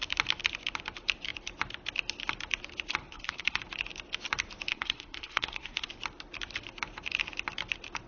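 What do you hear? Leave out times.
Continuous fast typing on a Geonworks Frog mechanical keyboard with vintage 1990 Cherry MX Black linear switches, their stems lubed with Krytox 205g0, mounted in an aluminum plate with no foam or dampening: a steady stream of keystrokes bottoming out.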